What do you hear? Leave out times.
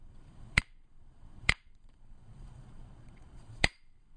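Pressure flaking Alibates flint: sharp snapping clicks as flakes pop off the edge of the stone point under a pressure flaker.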